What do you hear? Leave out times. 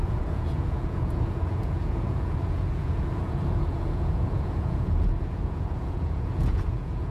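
Cabin noise of a car driving at highway speed: a steady low rumble of tyres on the road and engine hum.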